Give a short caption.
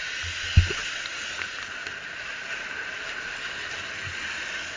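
A steady hiss.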